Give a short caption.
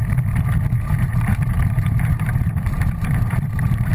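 A small engine running steadily at an even pace, a low drone with a thin, faint whine above it and no breaks.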